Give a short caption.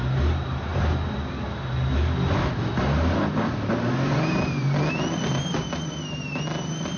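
Kenworth W900's Caterpillar C15 diesel pulling hard from a launch with a loaded flatbed trailer, a high whine climbing with the revs.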